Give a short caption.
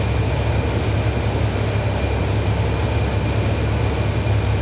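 A 2011 NABI 40-SFW transit bus with a Cummins ISL9 diesel engine running, a steady low drone.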